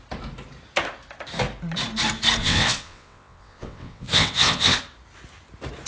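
Cordless drill/driver backing a screw out of a steel breaker-panel cover, its motor running in a steady spell of about a second, amid clicks and knocks of metal on metal, with a sharp click near the end.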